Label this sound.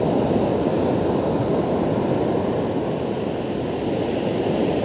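ocean surf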